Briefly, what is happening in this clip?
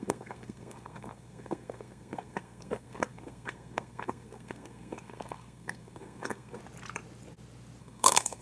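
Close-miked biting and chewing of a chocolate-coated ice cream bar with a crunchy nut-studded coating.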